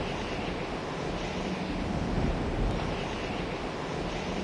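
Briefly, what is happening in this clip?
Steady rushing of a mountain river's flowing water.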